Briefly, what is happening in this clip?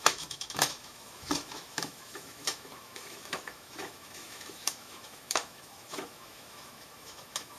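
Irregular light clicks and knocks of plastic and metal LCD panel parts being handled and set against each other during reassembly.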